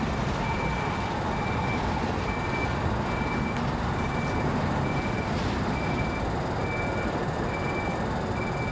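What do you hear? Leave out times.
Railcar mover's warning alarm beeping steadily over its running engine.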